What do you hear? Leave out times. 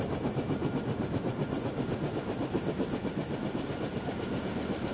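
UH-1 Huey helicopter running.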